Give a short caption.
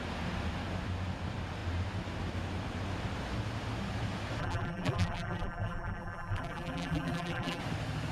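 Pickup truck's engine running as it ploughs through deep floodwater.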